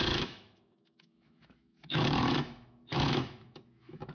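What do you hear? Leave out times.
Impact wrench hammering on a rusty rear shock absorber top nut through a socket extension, trying to break it loose.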